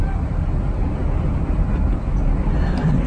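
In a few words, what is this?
rumble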